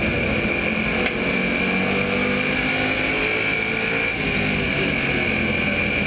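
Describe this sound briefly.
SK Modified race car's V8 engine at racing speed, heard from the car's onboard camera. Its pitch climbs and drops again and again as it accelerates and lifts, with a steady high whine over it throughout.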